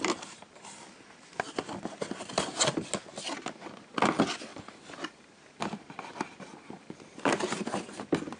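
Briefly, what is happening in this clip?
Thin cardboard doors of an escape-room advent calendar being flipped open and handled by hand. The sounds are irregular taps, scrapes and rustles of card.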